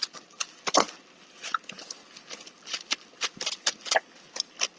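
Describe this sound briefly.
A dog licking a plastic bag.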